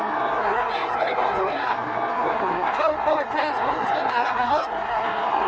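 Arena crowd roaring steadily as a heavyweight boxer is knocked down, with men's voices yelling over the roar.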